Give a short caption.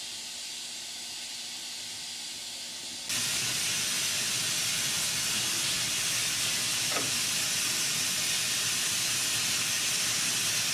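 Steam hissing steadily from a narrow-gauge steam tank locomotive.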